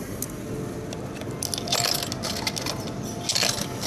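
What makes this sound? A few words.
vending machine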